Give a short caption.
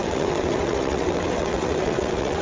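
Row of SWF multi-head commercial embroidery machines running, a steady mechanical chatter with a fast, even needle rhythm.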